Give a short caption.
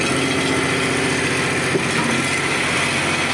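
Engine running steadily while an MCM MCP 40HD single-cylinder gate-valve concrete pump works, with a transit mixer truck running alongside.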